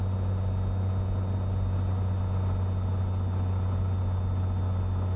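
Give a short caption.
Cessna 182's piston engine and propeller droning steadily, heard from inside the cabin on short final approach at reduced power.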